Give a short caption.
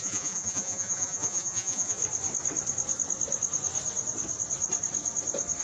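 Crickets chirping in a steady, high, rapidly pulsing trill.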